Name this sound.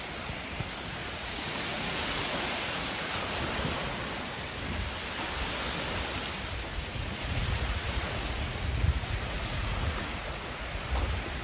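lake waves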